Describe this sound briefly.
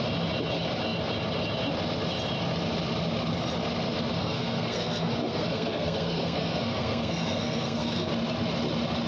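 Electric band saw (bone saw) running with a steady hum, its blade cutting through tuna as the pieces are pushed through.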